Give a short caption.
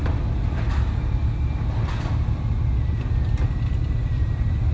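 Steady low rumble on board a container ship ploughing through heavy seas.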